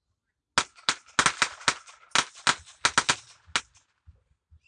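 A string of firecrackers going off: about a dozen sharp, unevenly spaced bangs over some three seconds, then a few faint thuds.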